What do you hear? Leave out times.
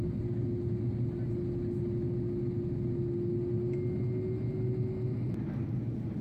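Airliner cabin noise on the approach to landing.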